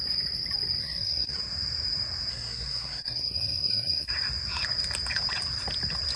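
Steady high-pitched chirring of night insects. From about halfway, faint scattered clicks and rustles are added as a raccoon pulls at and chews grapes.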